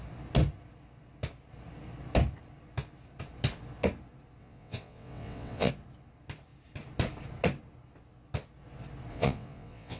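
Irregular sharp knocks and taps, some with a dull thud, coming roughly one or two half a second in no steady rhythm.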